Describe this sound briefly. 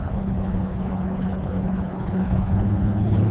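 Insects chirping in a steady, even rhythm over a low rumble of wind on the microphone.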